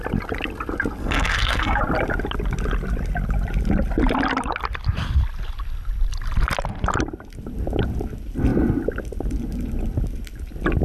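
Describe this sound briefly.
Muffled water movement and gurgling heard through a submerged camera.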